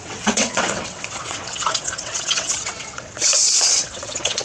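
Hands washing chunks of boiled horse meat in a plastic basin of water: wet squelching, splashing and dripping, with a sharp knock about half a second in. A brief loud rush of water comes about three and a half seconds in.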